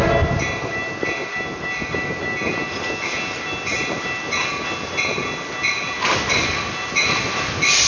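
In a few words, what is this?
train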